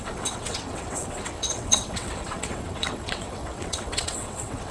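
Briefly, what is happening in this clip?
Scattered light taps and clicks of birds at a window feeder tray, a blue jay among them.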